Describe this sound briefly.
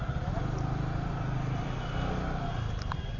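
Yamaha R15 V3 motorcycle's engine running steadily while riding.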